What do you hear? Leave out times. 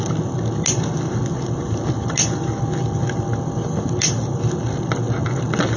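Soft rustling and crinkling of deco mesh being pulled open by hand.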